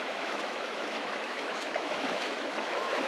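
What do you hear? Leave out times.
A river's water rushing steadily.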